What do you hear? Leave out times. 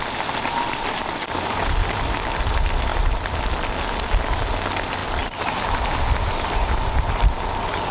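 Seafood and wine sauce boiling hard in a cast-iron skillet: a dense, steady bubbling and sizzling hiss.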